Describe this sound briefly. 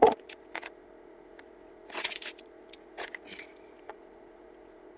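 Scattered clicks, clinks and knocks of hand tools and metal parts being handled over a faint steady hum, with a louder clatter late on.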